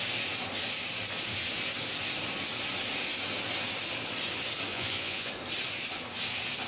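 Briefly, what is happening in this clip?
Steady machine noise of an automated bread-roll handling line, an ABB delta picker robot working over a belt conveyor.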